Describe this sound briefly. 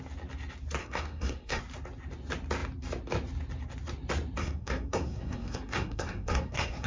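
A tarot deck shuffled in the hands.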